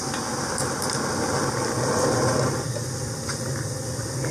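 A gas stove burner lit with a sharp click, then the flame burning steadily with a low rushing noise.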